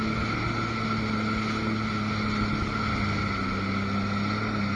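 Jet ski engine running at a steady speed: a constant drone with a high whine on top and no change in pitch, over water noise.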